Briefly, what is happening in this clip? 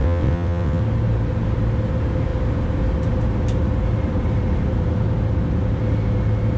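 Cessna 180's six-cylinder piston engine and propeller heard inside the cockpit, a loud steady drone on final approach.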